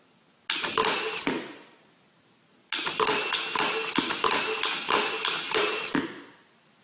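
A homemade useless machine at work: its small servo whirs as it pushes the wooden lid open and drives a paddle out to flip the toggle switch back off, twice. A short burst with a few clicks comes about a second in, then a longer one from about three to six seconds with a quick run of sharp clicks and clacks from the switch and lid, about three a second, before it stops.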